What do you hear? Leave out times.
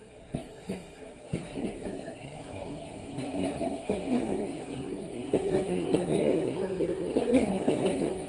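Tokyo Metro 7000 series electric train pulling out and accelerating past. The traction motor whine rises in pitch as it gathers speed, and the wheels clack over rail joints in a steady rhythm that grows louder.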